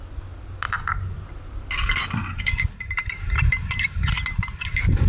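Metal spoon stirring in a glass of salt and hot water, clinking quickly and repeatedly against the glass. There are a couple of knocks about a second in, and the clinking runs from about two seconds in to about five.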